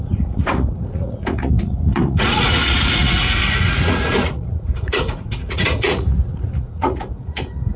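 A hand or power tool running for about two seconds, a dense mechanical whirring or ratcheting, followed by scattered sharp clicks and knocks of construction work.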